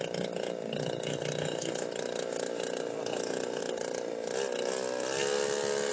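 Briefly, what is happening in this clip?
Motorcycle engine running under way, its pitch rising and falling several times as it accelerates and slows, with steady road noise.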